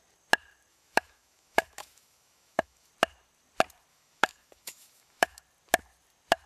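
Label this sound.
batoning knife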